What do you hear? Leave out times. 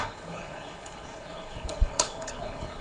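Light clicks and taps from an opened iPhone X being handled on a workbench.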